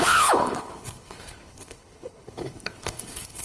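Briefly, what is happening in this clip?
Pneumatic air drill drilling out a rivet in aluminium sheet. It starts with five quick trigger bursts.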